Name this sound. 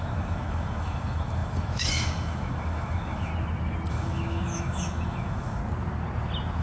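baseball bat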